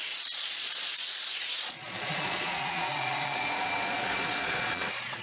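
A loud hiss for about two seconds, then a shop-built wooden 12-inch band saw, driven by a 1 hp induction motor, running and cutting through a plywood panel with a steady whine and hum.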